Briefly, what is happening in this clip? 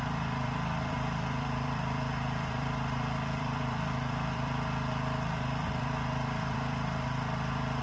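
Small engine running at a steady speed, its pitch unchanging throughout.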